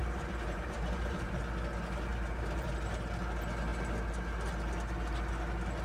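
Engine and road noise inside the cab of a Ford F-4000 truck driving along a dirt road: a steady, loud drone with a few faint rattles partway through.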